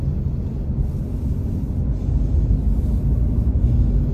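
Steady low rumble of a car being driven, road and engine noise heard inside the cabin.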